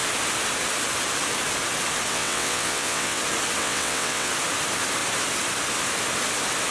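Shallow river water rushing steadily over rocks, a continuous even roar of white water.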